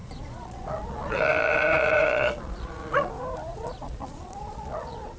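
A sheep bleating once: a single wavering baa lasting about a second, starting about one and a half seconds in, over a faint background with short chirps.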